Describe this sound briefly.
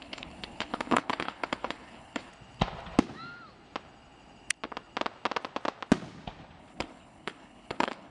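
Aerial firework shells bursting. It opens with a dense crackle.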